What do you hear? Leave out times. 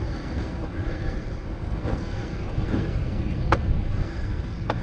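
Wind on the microphone and tyre rumble from a bicycle ridden along a paved path, with scattered sharp clicks and ticks.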